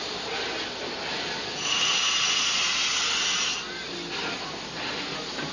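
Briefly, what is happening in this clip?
Steam locomotive Reno's steady background hiss.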